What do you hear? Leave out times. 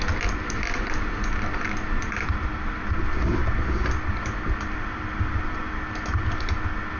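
Computer keyboard keys tapped singly and irregularly as shortcut presses, over a faint steady hum.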